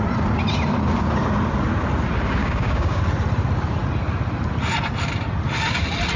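Long-tailed macaque gnawing and tearing at a dry bamboo stick: crackling and scraping in short bursts about a half, four and a half and five and a half seconds in, over a steady low rumble.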